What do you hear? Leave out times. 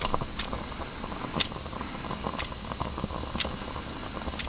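Fire Dragon solid fuel cell burning in a Swiss Army stove under a cup of water: a faint flame rumble and hiss with small scattered ticks and pops.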